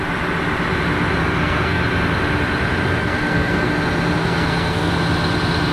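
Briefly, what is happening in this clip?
John Deere combine running at close range.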